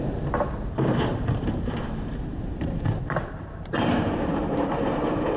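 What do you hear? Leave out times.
Skateboard rolling, with several sharp clacks of the board.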